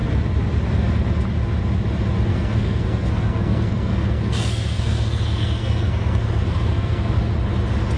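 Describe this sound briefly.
BNSF GE diesel freight locomotives and a double-stack intermodal train running past with a loud, steady low rumble.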